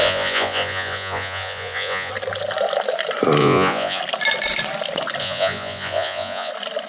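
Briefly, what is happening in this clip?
Water running steadily from the spout of a stone spring.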